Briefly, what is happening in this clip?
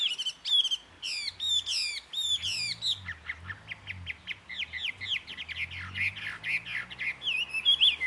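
A songbird singing long, rapid runs of quick rising and falling whistled notes and trills.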